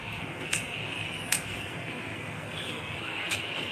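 Eating sounds: kulcha bread being chewed, with a few sharp mouth clicks, the loudest just under one and a half seconds in, over a steady background hiss.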